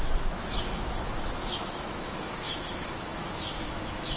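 Level-crossing warning bell dinging over and over at a steady pace, about one to two strokes a second, over a low rumble that fades mid-way and swells again near the end.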